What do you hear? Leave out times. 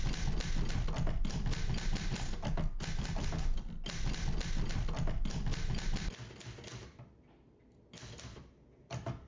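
Olympia manual typewriter being typed on: its keys strike in fast runs of sharp clacks with short pauses between them.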